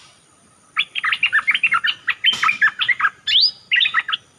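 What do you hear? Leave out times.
Decoy bulbul (merbah) singing from a trap cage: spells of fast, chattering notes, four spells with pauses between them, ending with a few rising whistled notes.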